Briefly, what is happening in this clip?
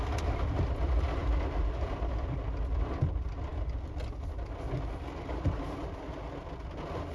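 Thunderstorm.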